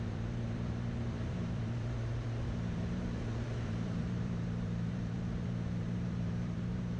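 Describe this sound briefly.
Steady drone of a twin-engine Cessna 310's piston engines and propellers, heard in the cockpit on final approach.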